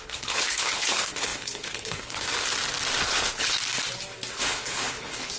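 Foil wrappers of Panini Mosaic basketball card packs crinkling as they are handled and opened by hand. The crinkling comes in uneven bursts and dies down near the end.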